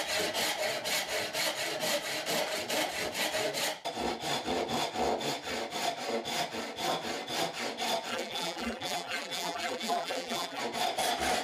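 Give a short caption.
A hand rasp scrapes along a wooden chisel-handle blank, fairly quietly, with scattered clicks.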